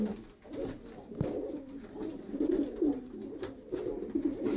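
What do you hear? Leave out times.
Horseman pouter pigeons cooing, low rolling coos repeated one after another.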